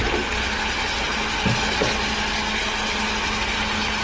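Steady hiss with a low hum underneath from a stovetop where a pan of green beans and onions is cooking, with a few light knocks as seasoning containers are handled: one at the start, two around the middle and a small one near the end.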